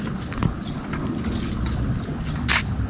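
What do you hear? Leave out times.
Outdoor ambience: faint scattered chirps over a steady low rumble.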